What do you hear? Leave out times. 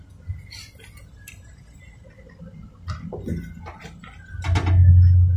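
Handling noise: scattered small clicks and taps.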